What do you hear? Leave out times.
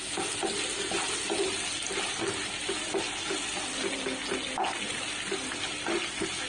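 Sliced onions frying in hot oil in a kadhai, sizzling steadily while they are stirred, with irregular knocks and scrapes of the spatula against the pan.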